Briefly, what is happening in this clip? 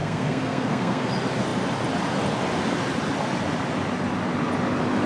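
Steady city street traffic noise: cars, vans and scooters running by in a continuous wash of engine and tyre sound.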